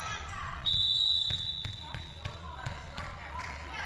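Volleyball bounced repeatedly on a hardwood gym floor, about three bounces a second, as the server readies to serve. A long, high whistle blast, the referee's signal to serve, comes about a second in, with voices chattering in the gym.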